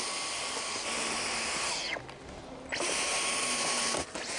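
Dyson cordless stick vacuum running with a steady whine. It stops about two seconds in, starts again about a second later, and cuts out briefly near the end.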